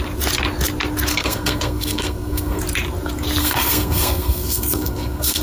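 Thin Bible pages being leafed through by hand: faint, scattered papery rustles and flicks over a low steady hum.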